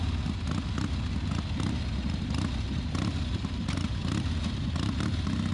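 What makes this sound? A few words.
motorcycle engine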